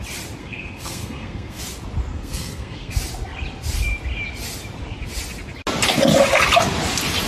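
A bird chirping over and over, a short high call about twice a second. About five and a half seconds in, louder knocks and clatter come in over the outdoor background.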